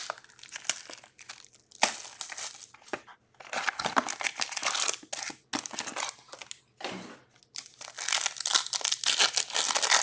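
Foil hockey card pack wrappers crinkling in repeated bursts as packs are handled and one is torn open.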